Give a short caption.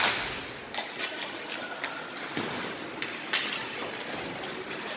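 Ice hockey play: skates scraping and carving the ice under steady rink noise, with sharp clacks of sticks and puck.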